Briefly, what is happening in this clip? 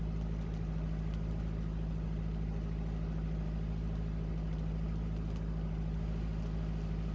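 Stick-welding arc crackling and hissing steadily as a pass is run on the pipe, over the steady drone of a Lincoln Pipeliner 200D engine-driven welder running under load.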